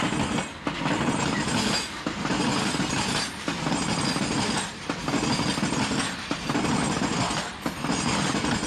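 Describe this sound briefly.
Goods train of BCNA covered wagons rolling past at speed, steel wheels clattering on the rails.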